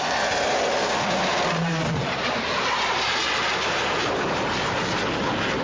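Fighter jet flying past, its engines giving a loud, steady roar that starts abruptly, with a brief low hum about two seconds in that drops in pitch.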